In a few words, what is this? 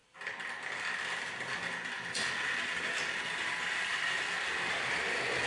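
model train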